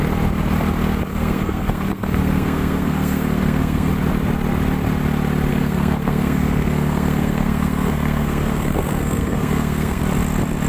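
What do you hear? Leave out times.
Engine of a vehicle cruising at a steady speed, a constant low drone with road noise.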